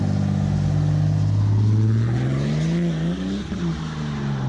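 Diesel pickup truck pulling away and accelerating, its loud engine note rising in pitch a couple of seconds in, then dropping back and levelling off.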